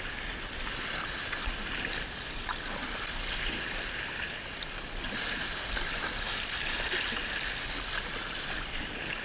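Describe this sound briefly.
Choppy sea water splashing and washing against a sit-on-top kayak as it is paddled along: a steady wash with occasional louder splashes.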